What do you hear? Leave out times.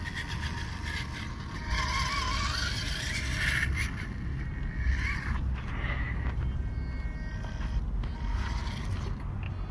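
Radio-controlled scale crawler truck driving, its electric motor whining up and down in pitch with the throttle, and its tyres scraping over gravel and concrete.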